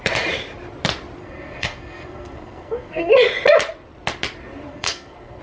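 Fists slapping onto open palms in rock-paper-scissors counts: a run of sharp smacks about two-thirds of a second apart. A burst of girls' laughter comes about three seconds in, followed by a few more quick slaps.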